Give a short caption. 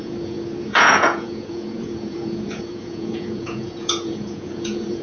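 A utensil knocking against a glass mixing bowl while sugar and butter are mixed.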